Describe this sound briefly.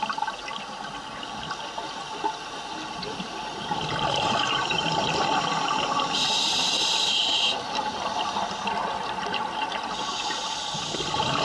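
Scuba diver breathing through a regulator underwater.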